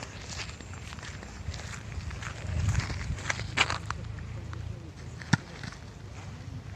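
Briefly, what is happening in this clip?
Footsteps on dry grass and stony soil, irregular.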